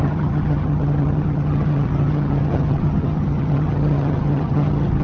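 Steady engine and tyre noise of a car driving along, heard inside the cabin as an even low hum.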